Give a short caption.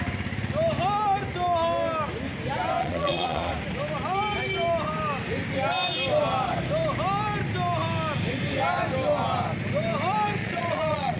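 Men outdoors shouting slogans in repeated rising-and-falling calls.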